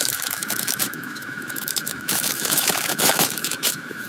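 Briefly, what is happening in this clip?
A cardboard shipping box being opened by hand and a CD album in a clear plastic sleeve unwrapped: cardboard tearing and scraping, plastic crinkling, and small taps.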